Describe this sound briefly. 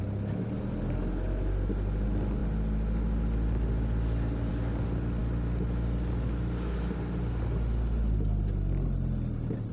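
Motorcycle engine on the move with wind on the microphone and tyres on a wet road.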